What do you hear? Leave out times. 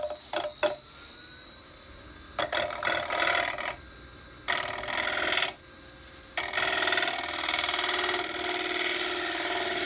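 Small benchtop wood lathe whining up to speed.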